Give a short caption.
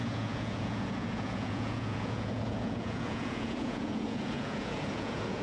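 Boeing 777 freighter's GE90 turbofan engines running at taxi power: a steady jet whine with thin high tones.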